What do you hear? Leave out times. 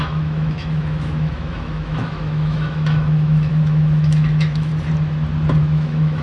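A steady low machine hum, with scattered light clicks and rattles as a mower's control cable is pushed through a hole in its body panel.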